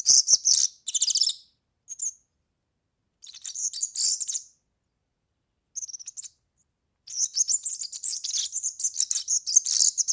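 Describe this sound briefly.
European serin singing.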